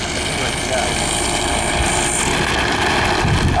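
Electric motors and propellers of a Hobby King Ju 52 RC model running steadily on the ground, with a thin high whine that cuts off about two and a half seconds in.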